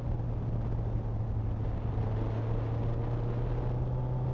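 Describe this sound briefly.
Motorcycle engine running at a steady road speed with wind rush on the microphone, its pitch drifting up and down a little as the speed changes.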